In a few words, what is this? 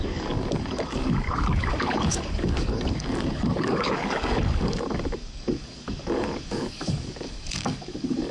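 boat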